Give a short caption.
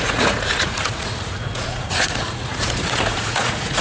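Leaves and twigs of a bush rustling as a hand pushes through and grabs at the foliage, in a run of short rustles.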